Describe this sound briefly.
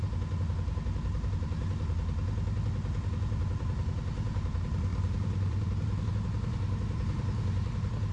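V-twin ATV engine running steadily at a constant pace.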